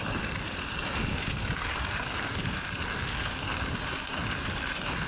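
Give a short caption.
Wind buffeting the action camera's microphone over the rumble of an Orbea Rallon mountain bike's tyres rolling along a dirt and gravel path.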